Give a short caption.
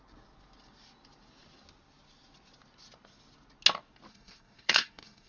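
Blue plastic water pipe being handled and cut: a series of about seven sharp, separate clicks and snaps.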